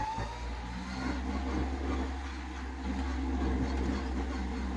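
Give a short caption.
Kubota A211N compact tractor's three-cylinder diesel engine running steadily as the tractor drives along in high gear, heard from the driver's seat.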